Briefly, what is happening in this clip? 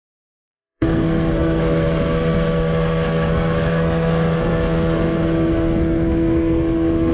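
Bass boat's outboard motor running steadily with the boat underway.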